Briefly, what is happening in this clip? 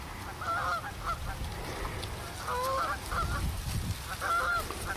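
Canada geese honking.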